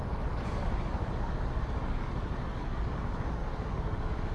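Steady low rumble of riding on a motorcycle, engine and wind noise blending into an even roar.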